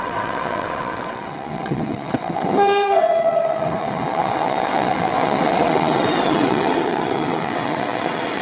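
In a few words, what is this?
train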